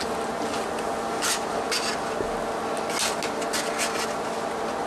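Food-prep handling sounds: a few short, soft scrapes and rustles, in two clusters about a second and a half and three seconds in, over a faint steady hum.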